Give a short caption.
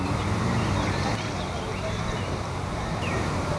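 A steady low engine hum that wavers slightly in pitch, with small birds chirping over it.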